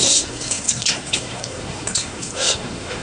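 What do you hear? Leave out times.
Wet eating sounds of a meal eaten by hand: fingers kneading rice and fish curry on a plate, and chewing.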